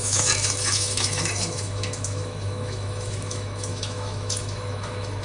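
Sesame oil poured from a bottle into a hot stainless steel pan: a splashing, hissing stream for about two seconds, then a few faint ticks as the oil spreads over the heated pan.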